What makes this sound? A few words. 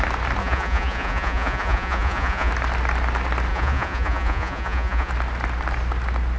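audience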